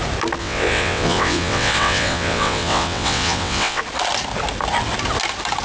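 Irregular clicks and knocks from handling plastic toy guns, with a sharp knock as the first one is picked up off the ground.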